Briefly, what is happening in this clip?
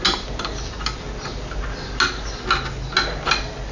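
Irregular metal clinks, taps and light knocks from hand-fitting the drum handbrake shoe parts and their retaining pins on a BMW E30 rear hub.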